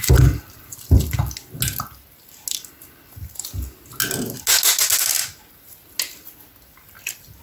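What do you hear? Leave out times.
Hands squishing and kneading glossy slime in a glass dish.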